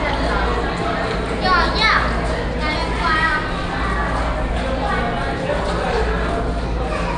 Keelung, Taiwan - inside the Visitor Center
inside the Visitor Center, Sony PCM D50 + Soundman OKM II